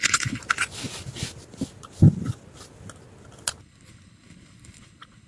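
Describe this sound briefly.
Handling noises: scattered clicks, scrapes and rattles as small metal accessory bits are picked from a plastic case and fitted to a mini rotary tool.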